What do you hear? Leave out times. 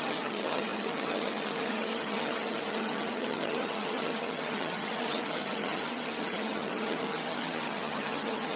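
A passenger ferry under way: a steady engine drone with a constant low hum, over the rushing of the churning wake water.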